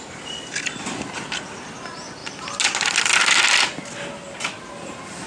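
Crinkly rustle of a plastic glitter-sticker sheet being handled: a few light ticks, then one burst of crackling lasting about a second near the middle.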